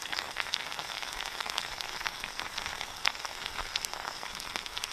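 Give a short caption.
Mackerel tuna pieces in spicy sauce and oil sizzling in a frying pan, a steady dense crackle of many small pops.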